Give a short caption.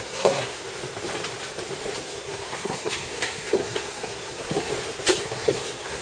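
Footsteps on the hard floor of a vaulted underground cellar passage: an uneven series of light steps over a quiet room tone.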